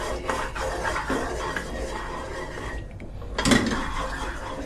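Wooden spatula scraping and stirring around a granite-coated wok with melted lard in it, in repeated strokes, with a short lull about three seconds in and a sharper scrape just after. The oil is not yet hot enough to sizzle.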